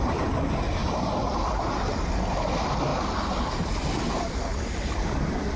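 Small sea waves breaking and washing over a pebble beach: a steady rush of surf, with a low wind rumble on the microphone.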